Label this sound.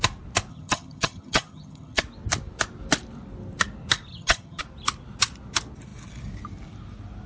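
sea urchin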